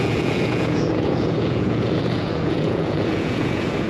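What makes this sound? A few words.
cat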